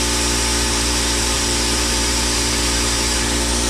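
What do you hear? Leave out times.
Plasma cutting machinery running steadily, a loud machine hum with many steady tones under a high hiss.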